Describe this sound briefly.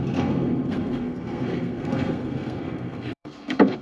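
A steady machine drone echoing inside a concrete silo.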